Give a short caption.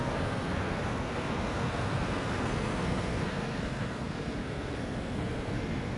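Rough Mediterranean surf breaking against and over a concrete sea wall, heard as a continuous rush of noise that stays fairly even throughout, with wind buffeting the microphone and weighting it toward the low end.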